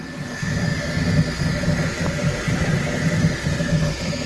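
Bambu Lab 3D printer running a print: the print head's motors buzz in quick, uneven pulses as it moves, over a steady hiss.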